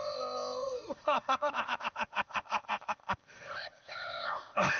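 A child yelling while riding a plastic sled down a snowy hill: one long, loud yell, then a fast stuttering run of short voice sounds for about two seconds, then a few shorter high shouts near the end.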